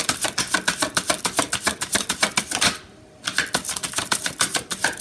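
A deck of tarot cards being shuffled by hand: a fast, uneven run of card clicks and slaps. The sound cuts out for a moment a little past halfway, then the shuffling goes on.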